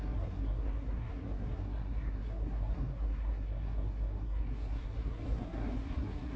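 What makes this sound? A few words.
traffic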